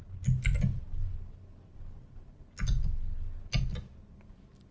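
A few faint, scattered clicks of computer keyboard keys, some close together in pairs, over a faint low hum.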